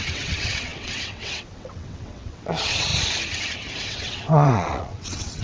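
Rubbing and scraping of hands and gear while a handline is hauled in against a strongly fighting fish. A short grunt falling in pitch comes about four and a half seconds in.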